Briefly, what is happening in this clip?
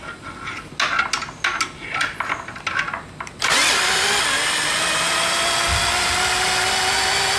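Power drill turning a scissor jack's screw through its crank rod, its motor whining steadily as the jack lifts the footrest board.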